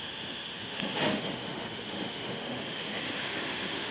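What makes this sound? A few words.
firework fountain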